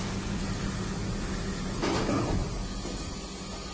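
Machinery in a plastics factory running with a steady hum and hiss, with a short, sharp burst of hissing about two seconds in.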